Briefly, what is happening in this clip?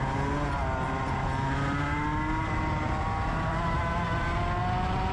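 Go-kart engine running hard on track, its pitch climbing and falling repeatedly as the driver accelerates and brakes through the corners, heard from onboard the kart.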